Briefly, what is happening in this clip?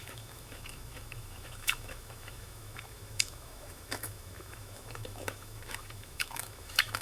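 Close-up chewing of egg noodles and pork in soup, with many small wet mouth clicks and smacks, over a steady low hum.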